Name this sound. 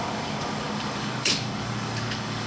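clutch drum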